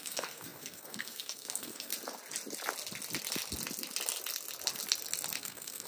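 Wet footsteps on a muddy, waterlogged lane, with splashing and irregular small ticks of water.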